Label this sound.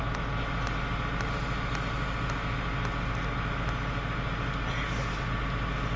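electric locomotive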